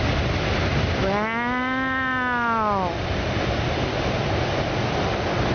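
Ocean surf breaking and washing onto the beach as a steady rushing noise, with a low rumble underneath.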